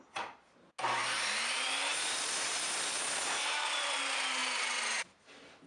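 Skilsaw miter saw starting up about a second in and running for about four seconds as its blade is brought down through a thin wooden strip, then stopping abruptly. A few small knocks of wood being handled come before it.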